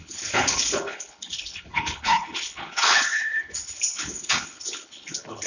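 Faucet water running over hands and splashing into a sink basin, coming in irregular gushes as the hands move through the stream, with a couple of brief high tones near the middle.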